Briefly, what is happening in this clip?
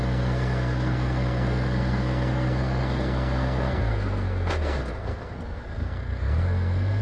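Side-by-side off-road vehicle's engine running steadily while driving a dirt track.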